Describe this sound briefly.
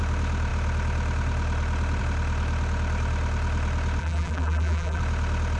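An engine idling steadily: a constant low hum with an even stack of tones that holds the same pitch and level throughout.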